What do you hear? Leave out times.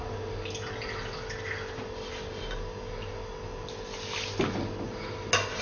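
Spiced water boiling in a pot, a steady bubbling with a few small knocks.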